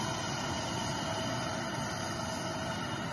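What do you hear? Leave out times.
Embraer E175's twin GE CF34-8E turbofan engines running at taxi power as the jet rolls by: a steady jet whine with several high tones over a low rumble.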